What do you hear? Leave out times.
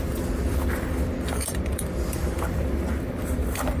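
Light metallic clicks and clinks, about seven in all, as welded steel nails with caged ball bearings are handled against a bicycle sprocket cassette.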